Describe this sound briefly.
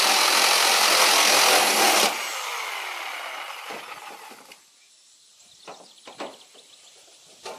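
Corded reciprocating saw cutting through the corrugated sheet steel of a pole-barn sliding door.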